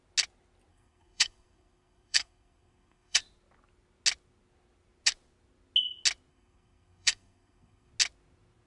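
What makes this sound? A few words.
clock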